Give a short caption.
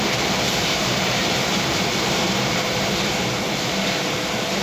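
Paris Métro MF77 train heard from inside the passenger car, running in a tunnel.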